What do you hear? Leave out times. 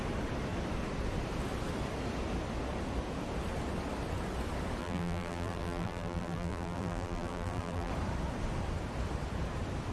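Ocean surf on a sandy beach.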